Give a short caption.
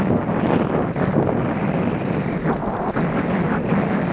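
Helmet-camera sound of a downhill mountain bike ridden fast over a dry, loose dirt trail: steady wind rush on the microphone with tyres scrubbing over the dirt and the bike clattering over bumps throughout.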